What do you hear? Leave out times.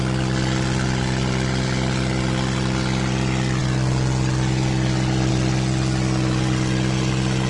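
Eicher and John Deere tractors' diesel engines held at full throttle under heavy load as the two tractors pull against each other in a tug-of-war, a steady loud drone.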